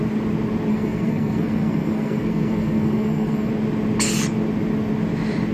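Steady mechanical hum of room machinery, with one brief soft rustle about three and a half seconds in.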